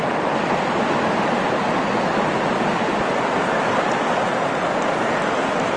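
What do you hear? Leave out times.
Steady rush of a shallow river running over stones, even in level.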